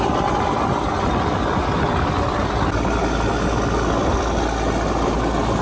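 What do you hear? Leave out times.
Fishing trawler's engine running, a steady low rumble under a noisy wash, changing abruptly several times.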